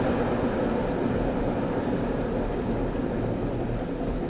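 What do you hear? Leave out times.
Road and engine noise inside a moving car's cabin: a steady low rumble that fades gradually as the car slows.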